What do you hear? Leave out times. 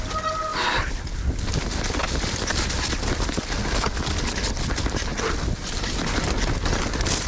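Wind buffeting the microphone of a mountain bike's onboard camera over the rumble and rattle of the bike descending a rough dirt trail, with frequent small knocks from the bike.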